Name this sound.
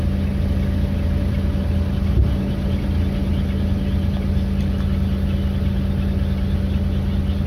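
fireworks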